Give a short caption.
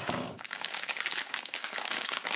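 Foil blind bag from a blind-box figure crinkling steadily as it is handled and worked open at the top.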